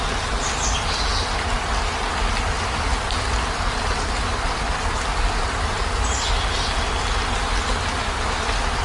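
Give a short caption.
Heavy rain falling steadily, an even hiss.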